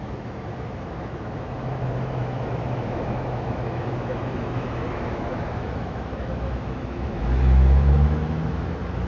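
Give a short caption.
Street traffic: car engines running and cars passing.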